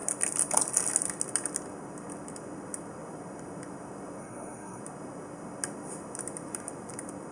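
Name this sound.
cable handling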